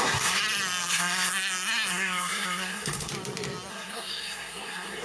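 Modified Zenoah two-stroke gas engine of an RC rigger hydroplane buzzing at full throttle. It is loudest as the boat passes close at the start, then fades steadily as it runs away across the water.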